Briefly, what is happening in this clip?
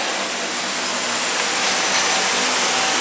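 Snack-bag vertical form-fill-seal packaging machine running.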